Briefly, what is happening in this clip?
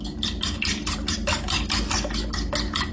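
Metal fork beating raw eggs in a ceramic bowl.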